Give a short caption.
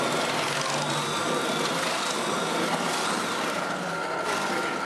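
Steady whir of a small motor with a constant high-pitched whine, running without a break.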